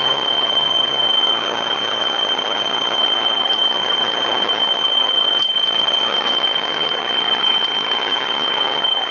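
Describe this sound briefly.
A steady, high-pitched dashboard warning buzzer sounds without a break inside the cab of a 1998 Ford LT9522 semi truck. Under it runs the even hum and hiss of the truck's diesel engine, with a few light knocks from handling.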